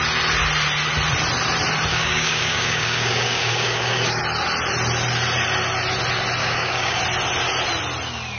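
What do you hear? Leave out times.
Handheld electric grinder with a sanding disc running against the sheet-metal refrigerator door, abrading off paint and rust with a steady grinding hiss.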